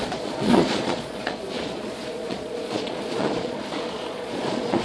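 Rustling and handling noise of a large white fabric light tent being gripped and pulled by hand, with a few faint knocks as its steel hoops shift. A faint steady tone sits underneath.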